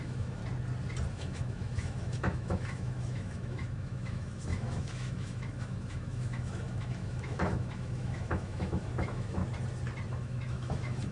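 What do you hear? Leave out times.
Hand-cranked metal meat grinder with a cookie-press attachment being turned steadily as it pushes out nut dough.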